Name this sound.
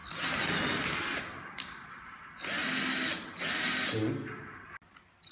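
cordless drill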